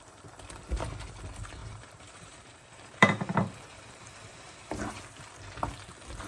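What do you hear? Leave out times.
Thick curry masala sizzling in a stone-coated wok while a wooden spatula stirs and scrapes through it, with irregular knocks of the spatula against the pan.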